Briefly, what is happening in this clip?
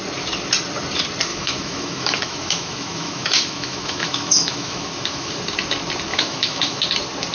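Broth simmering in a stainless steel pot on a gas stove, with scattered small ticks and pops.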